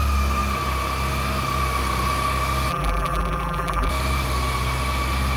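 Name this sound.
motorcycle engine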